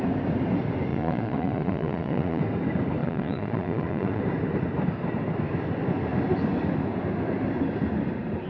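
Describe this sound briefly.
Electric multiple-unit local train running past close by.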